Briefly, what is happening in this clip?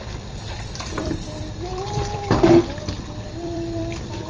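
Dishes being washed by hand in a stainless steel sink with the tap running.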